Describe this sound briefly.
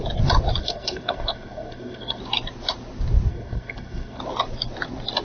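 Computer keyboard being typed on: faint, irregular key clicks.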